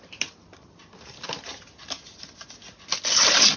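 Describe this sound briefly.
A Panini sticker packet's paper wrapper being torn open by hand: soft rustles and clicks.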